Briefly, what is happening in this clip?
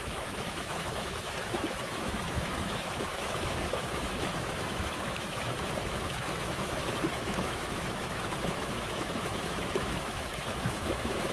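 Shallow stream running fast over a stony bed: a steady, unbroken babble of water.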